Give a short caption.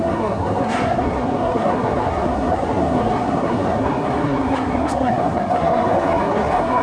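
Rolling mill running while a hot iron blank is rolled out: a loud, steady mechanical drone with a continuous whine from its electric drive, and occasional sharp knocks of metal on metal.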